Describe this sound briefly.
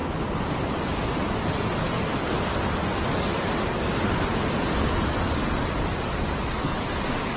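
Ocean surf surging and foaming over the rocks at the foot of the cliff, a steady rushing noise.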